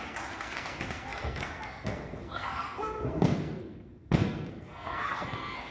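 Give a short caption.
Thuds and slaps of wrestlers' bodies on a wrestling ring's canvas, mixed with shouting voices.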